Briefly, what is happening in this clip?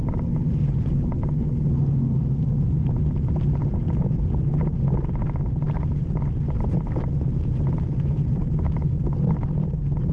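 Mountain bike descending fast on loose gravel and slush: a steady loud rush of wind on the camera microphone and tyre rumble, with frequent rattles and clicks from the bike jolting over stones.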